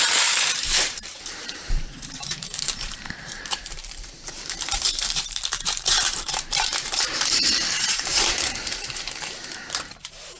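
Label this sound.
card pack wrapper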